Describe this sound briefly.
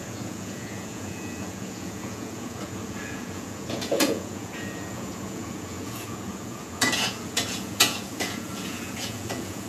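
Metal spoon clinking and scraping against a frying pan now and then, a dozen or so separate sharp knocks spread irregularly through the stretch, over a steady low background rush.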